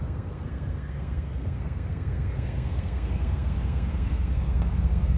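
Low, steady rumble of city street traffic, slowly growing louder.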